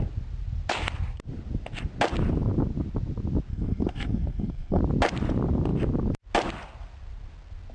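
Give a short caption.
A series of rifle shots, about ten sharp cracks spread out with uneven gaps.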